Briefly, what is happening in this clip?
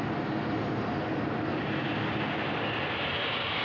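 Jet airliner's engines running.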